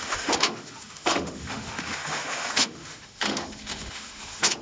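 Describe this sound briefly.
River ferry sounds.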